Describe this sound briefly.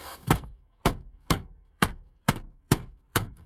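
Plastic interior trim panel of a minivan's sliding door being struck to snap its retaining clips into the door.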